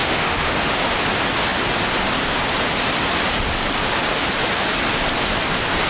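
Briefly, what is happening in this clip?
Swollen, muddy river rapids on the James River: fast water rushing and breaking over rocks and standing waves in a steady, even roar.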